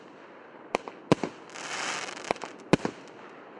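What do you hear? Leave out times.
One-inch, 19-shot consumer fireworks cake firing.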